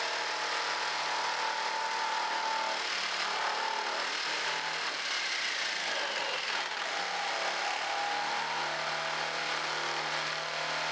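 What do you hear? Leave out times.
Electric jigsaw running continuously as it cuts through a sheet along a marked line. Its motor note wavers throughout.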